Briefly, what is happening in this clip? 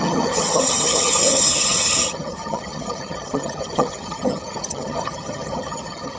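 A scuba diver's breathing through a regulator, heard close up underwater.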